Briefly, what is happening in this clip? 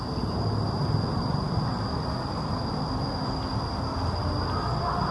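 Outdoor ambience: a steady high-pitched insect drone held throughout over a low, even background rumble.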